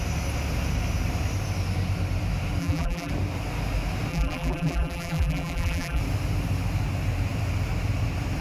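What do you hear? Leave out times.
Motorboat under way at speed: a steady engine drone mixed with wind rushing over the microphone and water noise from the hull.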